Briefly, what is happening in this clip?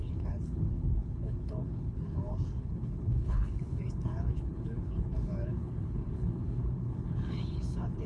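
Steady low road and engine rumble inside a moving car's cabin.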